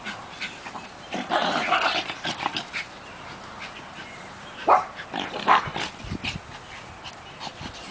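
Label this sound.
dog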